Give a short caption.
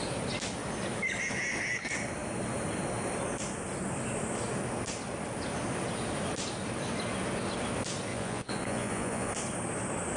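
Outdoor summer ambience: a steady high-pitched insect buzz.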